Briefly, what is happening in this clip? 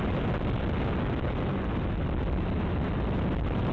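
Loud, continuous motor and propeller noise of a radio-controlled FPV model aircraft in flight, heard from the onboard camera, with a steady hum and air rushing over the microphone.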